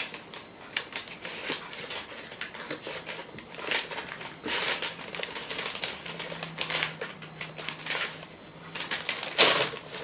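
Brown kraft paper mailer envelope rustling and crinkling in the hands as it is opened, in a run of irregular crackles. The loudest rustle comes near the end as a magazine is slid out of the envelope.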